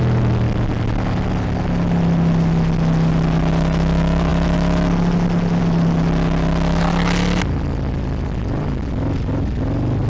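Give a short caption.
Motorcycle engine on the move, rising in pitch as it accelerates with a sudden drop at a gear change.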